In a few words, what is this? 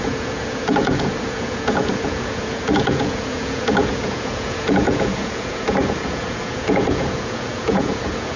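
clock motor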